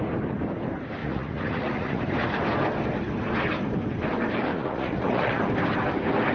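Fighter jet flying overhead: a loud, steady rushing roar of its engine that swells slightly toward the end and cuts off suddenly.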